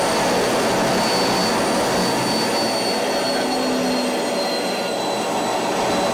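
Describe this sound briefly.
Homemade gas-fuelled jet engine running hot, a loud steady rush of combustion and airflow with a thin high turbine whine that slowly sinks in pitch. It runs on heavy gas consumption with the rotor blades glowing red.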